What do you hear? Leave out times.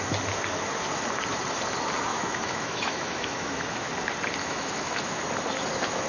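Cicadas buzzing in a steady high-pitched drone.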